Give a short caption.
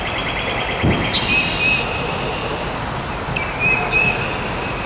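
Outdoor pond ambience of small birds singing.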